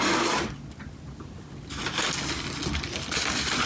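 Wrapping paper rustling as a gift box is unwrapped, with a short quiet pause about a second in.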